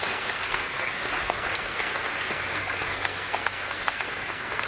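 Audience applauding: many people clapping together, steady throughout and easing slightly near the end.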